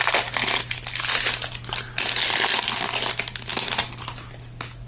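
Foil wrapper of a Panini Prizm trading-card pack crinkling as it is torn open by hand. The crackling is strongest about halfway through and dies down near the end.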